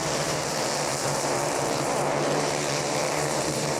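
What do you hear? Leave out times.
Several racing kart engines running hard together, their overlapping notes rising and falling as the pack accelerates and lifts through the turns.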